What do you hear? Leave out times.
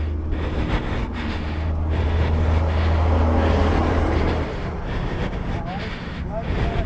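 Motorcycle ride on the move.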